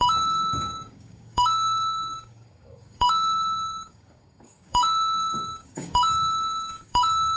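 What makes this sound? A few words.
ding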